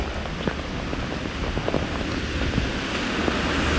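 Heavy rain on a wet street, with drops ticking on the GoPro and wind rumbling on its microphone. The hiss swells near the end as a car passes on the wet road.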